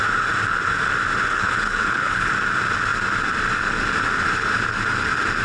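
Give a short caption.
Modified Ford Mustang V8 accelerating hard from a launch.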